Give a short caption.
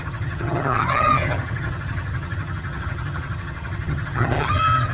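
A cat meowing faintly in the background.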